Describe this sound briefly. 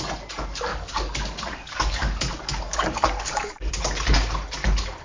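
Bathtub water splashing and sloshing without pause as an apple-head Chihuahua dog-paddles.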